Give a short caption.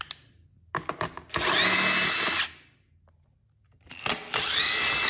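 Metabo cordless drill-driver backing out the bolts that hold a dirt bike's plastic body panels, in several short runs, each whining up to speed.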